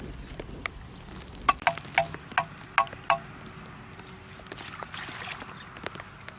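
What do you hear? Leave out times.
A wooden stake being hammered into muddy ground by hand.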